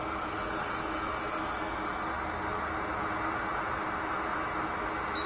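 A fan running steadily: an even hiss with a faint steady hum.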